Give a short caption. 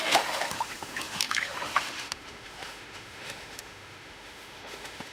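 Stream water trickling, with scattered clicks and knocks of things being handled.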